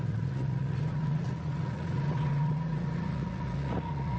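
Small engine of a motorized tricycle taxi running steadily at road speed, heard loud and close from the passenger seat.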